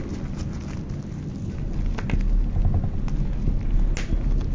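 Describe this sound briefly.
Tissue rubbed over a silicone pimple-popping practice pad by nitrile-gloved hands: soft rubbing and crinkling with a low rumble and a few sharp clicks.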